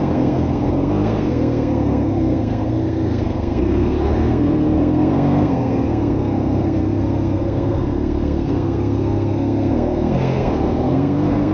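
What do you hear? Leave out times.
Vehicle engines running, their pitch rising and falling again and again as the revs change.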